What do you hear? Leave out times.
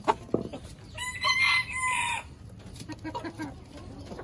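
Chickens clucking as they forage.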